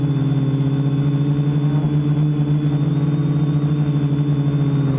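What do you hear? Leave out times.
Multicopter's electric motors and propellers humming loudly and steadily, heard from a camera mounted on the craft.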